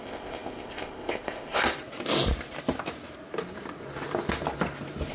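Cardboard and paper packaging handled: a stiff cardboard folder and paper leaflet rustling, sliding and tapping, with a sharp click a little past one and a half seconds in and a swish soon after.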